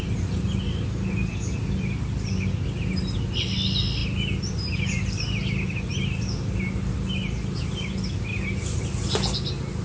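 Low steady hum of a mass of honeybees on the open hive, with songbirds chirping throughout and a few faint clicks near the end.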